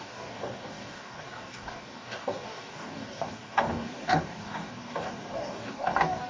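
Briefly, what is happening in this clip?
Irregular small clicks and taps of hands and a screwdriver working inside a desktop computer case, handling cables, connectors and metal parts around the motherboard.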